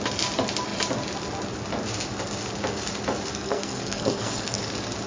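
Oil sizzling steadily around a wheat flour vegetable dosa frying in a non-stick pan, with several short scrapes of a wooden spatula as its edges are lifted from the pan.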